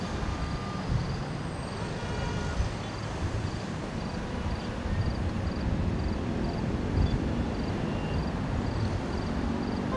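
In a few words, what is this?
street traffic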